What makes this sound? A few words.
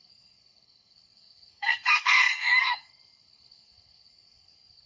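junglefowl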